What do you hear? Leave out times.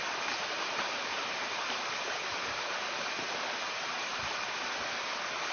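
Steady, even rushing noise like running water, with faint steady high tones held throughout.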